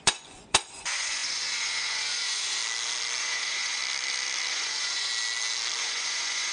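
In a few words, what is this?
hammer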